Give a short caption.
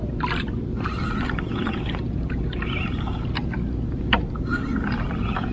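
Water slapping and splashing against the hull of a small outrigger boat over a steady low rumble, with a few sharp clicks.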